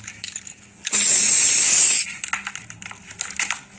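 A loud burst of hissing noise lasting about a second, starting about a second in, with faint clicks and rustles around it.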